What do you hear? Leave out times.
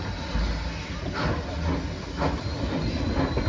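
Small narrow-gauge steam locomotive hauling a wagon at low speed.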